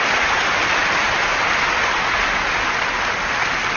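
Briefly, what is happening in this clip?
Concert audience applauding.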